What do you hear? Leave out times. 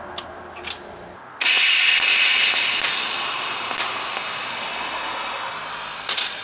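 TIG welding arc on steel spoons and butter knives.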